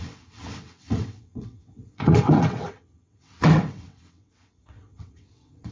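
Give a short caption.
A power cord being gathered up off a wooden tabletop by hand, its plug knocking against the wood.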